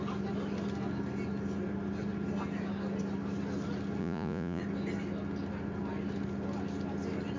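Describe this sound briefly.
Inside the carriage of a diesel passenger train running along the line.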